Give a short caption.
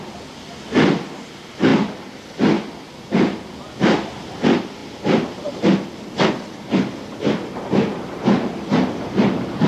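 Steam locomotive starting a train away.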